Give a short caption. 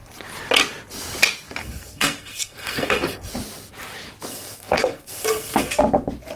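Small pieces of wood being handled, knocked together and set down on a wooden workbench: a scatter of irregular light clacks and knocks.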